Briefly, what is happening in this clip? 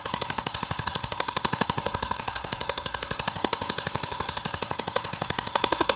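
Cybergun AKS-74U electric airsoft gun firing one long full-auto burst.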